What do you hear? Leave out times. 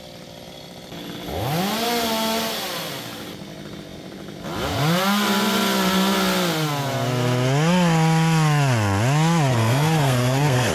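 Stihl two-stroke chainsaw revving up and cutting through eucalyptus wood, its engine pitch dipping and recovering again and again as the chain bites under load. It comes in several stretches that break off abruptly.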